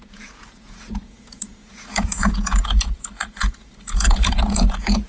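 Computer keyboard typing: two quick runs of keystrokes, each about a second long, with a few single clicks before and after.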